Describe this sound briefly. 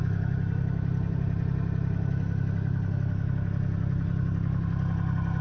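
1966 Ford Dexta 2000's 2.6-litre three-cylinder diesel engine idling steadily.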